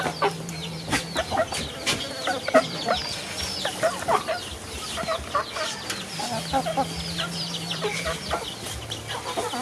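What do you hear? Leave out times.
Chickens clucking.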